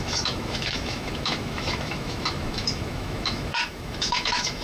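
Scattered light clicks and taps of a diecast model truck's small metal and plastic parts being handled as someone struggles to fit it back on, the loudest tap about three and a half seconds in, with a few quick ones just after.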